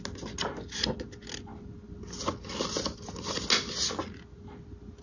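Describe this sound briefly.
Handwritten paper note cards being shuffled and handled, rustling and flapping in short irregular bursts.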